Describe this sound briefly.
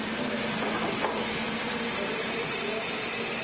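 KBA Rapida four-colour B2 sheetfed offset printing press running at a steady speed: a dense, even mechanical clatter with a steady hum.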